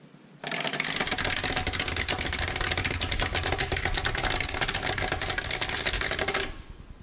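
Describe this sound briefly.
A small homemade motorized drawing machine rattling rapidly as it runs on the paper.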